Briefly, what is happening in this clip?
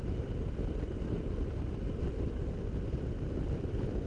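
Air-cooled twin-cylinder engine of an open three-wheeler running steadily at cruising speed, mixed with heavy wind and road rush. The sound holds level with no gear changes or revving.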